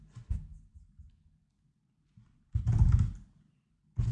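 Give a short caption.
Computer keyboard being typed on in three short clusters of keystrokes, with quiet gaps between them.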